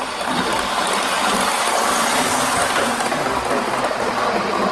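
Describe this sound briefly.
Model railway train running on the layout's track, a steady running rattle.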